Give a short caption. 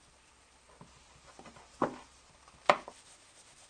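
A few sharp knocks and clicks as the polish tube and screwdriver are handled on the workbench.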